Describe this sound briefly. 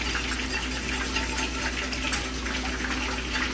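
Wire whisk stirring a thin sauce in a stainless steel skillet, the liquid swishing and sloshing with light taps of the whisk on the pan, over a steady sizzle of chicken frying in oil in a cast iron skillet.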